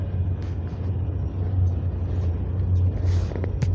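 Steady low mechanical rumble with a constant deep hum. A few sharp clicks and a short rustle come about three seconds in.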